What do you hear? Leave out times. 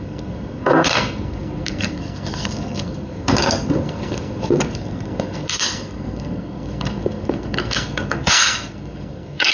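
A screwdriver prying at the glued seam of a plastic AC power adapter case: scattered light clicks and scrapes.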